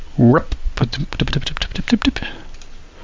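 Typing on a computer keyboard: an irregular run of key clicks, with a short murmured vocal sound about half a second in.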